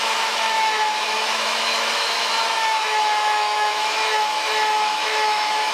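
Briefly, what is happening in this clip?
Router motor running with a steady high whine whose pitch wavers slightly, its bit cutting a spiral groove into a pine cylinder held in a lathe.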